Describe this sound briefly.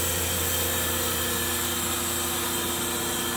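Hans Wahli Wahli-Feeder running with its vacuum pump and transport drive both switched on: a steady electric hum with an even hiss.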